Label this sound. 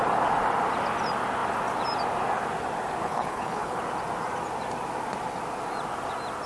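birds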